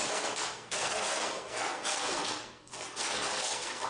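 Hand saw cutting through a hanging deer's hind-leg bone in repeated rasping back-and-forth strokes, about one a second.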